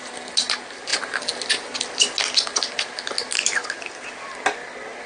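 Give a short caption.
Sticky slime being pulled from a plastic cup and squeezed by hand, giving a run of irregular sharp pops and clicks as it sticks and pulls free.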